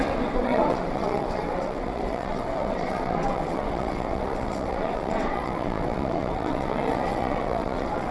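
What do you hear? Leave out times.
Steady hubbub of a busy covered market: many indistinct voices and general bustle in a large hall, with no single voice standing out.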